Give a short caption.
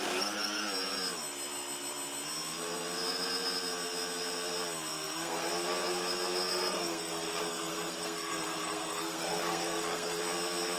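Tricopter's three electric motors and propellers whining steadily, heard from the onboard camera, their pitch rising and falling several times as the motors speed up and slow down in flight.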